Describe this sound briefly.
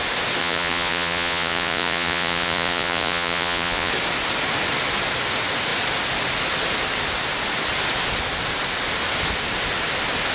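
Tall waterfall pouring in several streams down a cliff onto rocks: a loud, steady rush of falling water.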